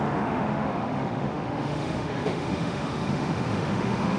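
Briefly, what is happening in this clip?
Road traffic.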